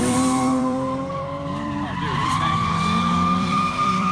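Drift car's engine, a Nissan 350Z's VQ V6, held at high revs while its tyres screech through a sideways slide. The engine pitch dips about two seconds in, then climbs again.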